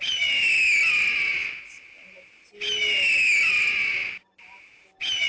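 Bald eagle calling: a high, slightly falling, chattering whistle lasting over a second, given three times about every two and a half seconds.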